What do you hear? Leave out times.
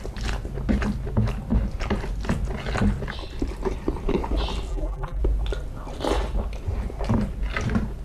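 Close-miked eating: a man biting and chewing mouthfuls of mutton curry and rice, a dense run of quick, irregular wet clicks from his mouth, over a steady low hum.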